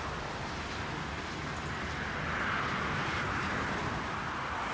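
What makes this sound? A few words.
road traffic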